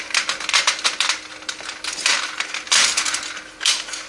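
Irregular light metallic clicks and ticks as the coils of a new heating-element wire spiral are pulled apart and worked onto the insulators of a metal heater plate. Two sharper clicks come about three and four seconds in.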